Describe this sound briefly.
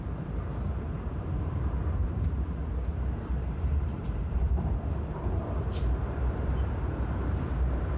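Airport Railroad (AREX) all-stop commuter train running, heard from inside the passenger car as a steady low rumble of wheels on rails with a little wind noise.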